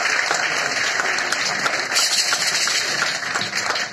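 Audience applauding at the end of a dance performance: a dense, steady patter of many hands clapping, briefly a little louder a little over two seconds in.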